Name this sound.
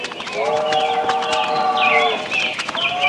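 train whistle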